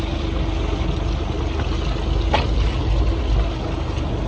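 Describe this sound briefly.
Fishing boat's engine idling, a steady hum under a heavy low rumble of wind on the microphone.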